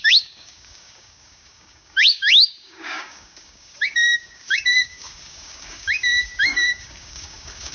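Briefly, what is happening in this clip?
A sheepdog handler's whistle commands: two pairs of quick rising whistles.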